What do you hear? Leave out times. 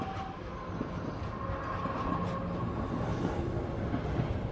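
A moving train heard from inside a passenger carriage: a steady rumble of running noise with a few faint held tones.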